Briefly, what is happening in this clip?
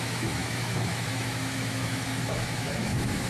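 Steady hum of running machine-shop machinery.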